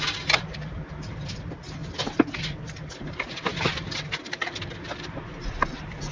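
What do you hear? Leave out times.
Engine oil glugging out of a tipped plastic quart bottle straight into a motorcycle's oil-tank filler, with small irregular clicks and ticks over a faint steady hum.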